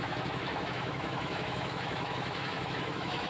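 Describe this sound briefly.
Stationary single-cylinder diesel engine running steadily with a fast knocking beat, powering a circular sawmill blade that spins with it.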